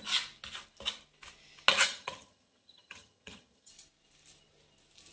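A metal spoon clinking and scraping against a metal plate as it presses and levels soft coconut burfi mixture, in a string of short, uneven knocks, the loudest about two seconds in.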